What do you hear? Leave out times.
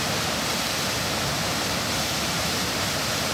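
Waterfall cascading down granite slabs, a steady, even rush of water with no change throughout.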